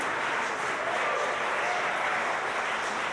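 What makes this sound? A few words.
applause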